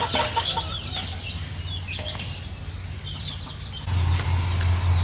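Chickens clucking, with short arching calls near the start and small high chirps scattered throughout. A steady low hum comes in about four seconds in.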